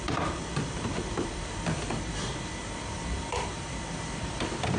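Plastic food-storage containers knocking and clacking as they are lifted out and moved around on refrigerator shelves. The loudest is a double knock just after the start, followed by scattered lighter clacks.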